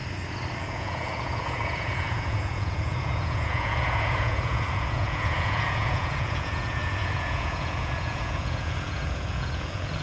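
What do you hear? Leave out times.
Airbus A320 jet engines during landing rollout.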